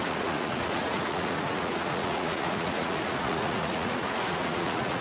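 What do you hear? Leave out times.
Steady rushing water: a constant, even roar of flowing or falling water with no breaks.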